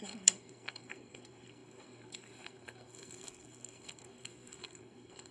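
A spoon clicks sharply against a ceramic sauce bowl a couple of times at the start. After that come faint, scattered wet mouth clicks from chewing a fresh spring roll, over a low steady hum.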